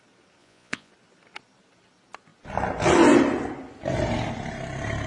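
A lion roaring twice, a short roar and then a longer one, in the manner of a film-studio logo. Before it there are three faint clicks.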